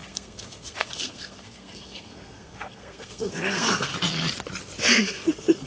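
A dog growling and huffing, in a rough stretch from about three and a half seconds in, then a loud short huff and a few brief whimpers near the end.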